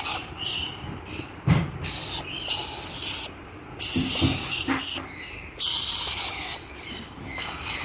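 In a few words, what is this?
lory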